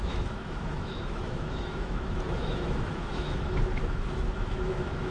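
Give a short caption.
City street traffic: cars and buses running and passing.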